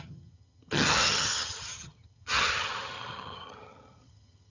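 A man exhales twice in long, heavy sighs close to a microphone, the second trailing off slowly: sighs of dismay at a fateful dice roll.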